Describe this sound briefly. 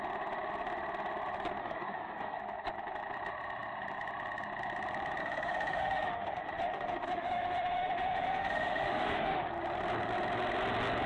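Cagiva Elefant motorcycle engine running under way on a wet road.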